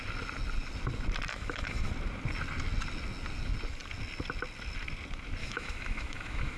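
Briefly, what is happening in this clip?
Mountain bike riding fast down a dirt singletrack: a steady rumble of tyres on dirt and rushing air, broken by frequent sharp knocks and rattles as the bike goes over bumps.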